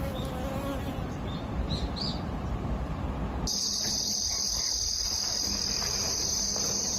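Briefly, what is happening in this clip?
Crickets chirping in a steady, high-pitched drone. It drops out for a long middle stretch, leaving only scattered short high chirps and a faint low hum.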